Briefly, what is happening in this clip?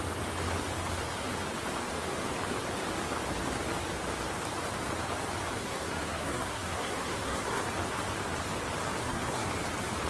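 Heavy rain pouring onto a wet street and pattering on an umbrella overhead, a steady hiss.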